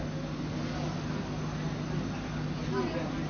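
Steady low hum under indistinct background voices of people talking in a busy hall, with a few faint spoken words.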